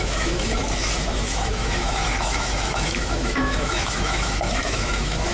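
Wooden spoon stirring hot brown butter and cinnamon sugar in a metal saucepan: faint scraping with small scattered clicks of the spoon against the pan.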